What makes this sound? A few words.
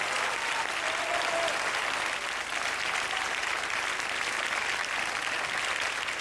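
audience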